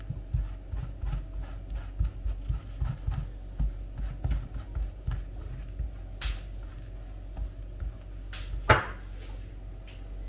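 Kitchen handling sounds: a run of light knocks and taps, a brief swish about six and a half seconds in, and a louder scrape near the end.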